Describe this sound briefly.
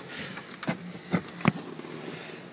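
Several light clicks and knocks over a faint steady background.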